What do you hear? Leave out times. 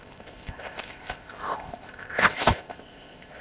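Close-miked eating: scattered bites, crunches, chewing and mouth clicks on snacks.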